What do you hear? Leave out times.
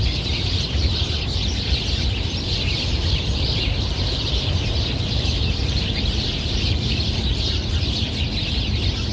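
A large flock of small birds chattering and chirping all at once in a dense, unbroken chorus, over a low rumble.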